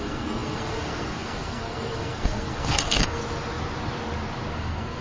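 Road traffic noise: the steady low rumble of a passing motor vehicle, with a faint engine tone. About two and a half seconds in comes a short burst of sharp metallic clinks.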